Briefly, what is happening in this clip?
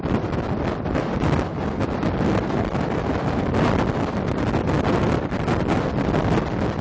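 Heavy wind buffeting the microphone at highway speed, over the low rumble of the truck and trailer on the road.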